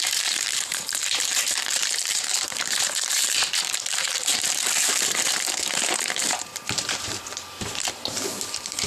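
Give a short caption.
Crinkling of a foil trading-card pack wrapper, a 2014 Panini Select football pack, handled and opened by hand, with the cards inside being handled.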